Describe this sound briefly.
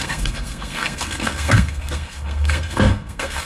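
A small poodle-type dog close to the microphone, with flip-flop footsteps on pavement.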